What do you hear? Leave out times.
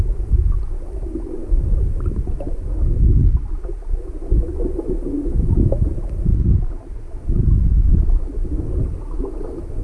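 Muffled underwater rumble of water moving around a submerged camera, coming in uneven low surges.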